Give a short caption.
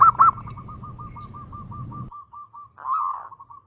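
Zebra dove (perkutut) cooing.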